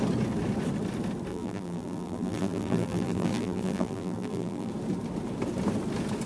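Range Rover TDS diesel's cabin noise while driving slowly on an unpaved dirt road: a steady rumble of engine and tyres on gravel, with a few small knocks and rattles.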